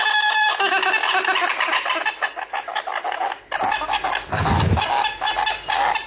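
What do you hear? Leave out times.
Young galah calling continuously in rapid, rhythmic rasping pulses while being syringe-fed, the food-begging call of a baby galah.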